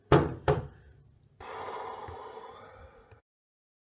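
Two sharp knocks about half a second apart, followed about a second later by a rushing noise lasting nearly two seconds that stops abruptly.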